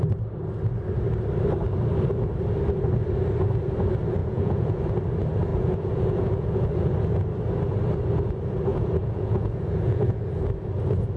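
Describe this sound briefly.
A car driving at highway speed, heard from inside the cabin: a steady low rumble of road and engine noise.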